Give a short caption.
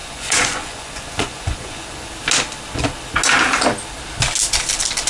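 A plastic trading-card pack wrapper being handled and torn open: a few sharp separate rustles.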